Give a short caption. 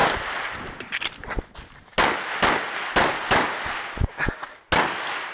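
Rapid .45 ACP pistol shots from a 1911, fired in quick runs of pairs with short pauses between strings.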